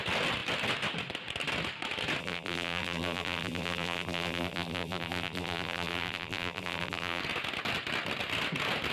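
A string of firecrackers going off on the ground: a dense, unbroken run of rapid small bangs, loud throughout, that eases off near the end.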